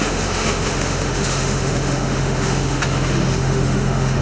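A vehicle engine idling steadily with a low, even hum, with a couple of short clicks over it.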